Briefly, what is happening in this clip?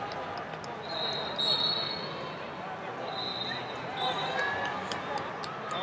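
Busy arena hubbub at a multi-mat wrestling tournament: many indistinct voices echoing in a large hall, with several short, high, steady whistle blasts from referees and scattered sharp knocks and clicks.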